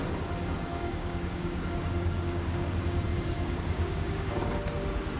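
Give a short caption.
Motorcycle engine running at low revs through a shallow water crossing, with the tyres splashing through water and crunching over gravel.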